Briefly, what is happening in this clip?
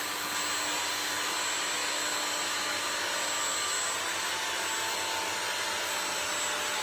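Bissell CrossWave wet-dry floor cleaner switched on, its suction motor and brush roll running with a steady whine as it is pushed back and forth over a wet rug.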